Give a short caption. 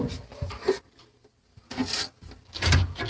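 Irregular rustling, rubbing and light wooden knocks of a person shifting about and handling things in a small closet, in uneven bursts with short pauses.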